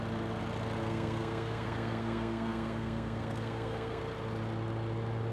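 Toro Grandstand stand-on commercial mower running with its blades engaged, cutting grass: a steady engine hum under the whir of the blades and cut grass.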